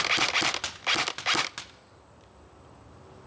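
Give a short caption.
JG MP5 SD5 airsoft electric gun fired in semi-auto.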